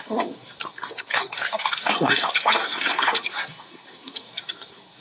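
Water sloshing and splashing, with a quick run of small knocks and clicks that dies away about three and a half seconds in.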